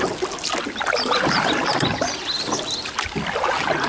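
Lakeside ambience: water lapping and splashing irregularly, with small birds chirping in short high notes throughout.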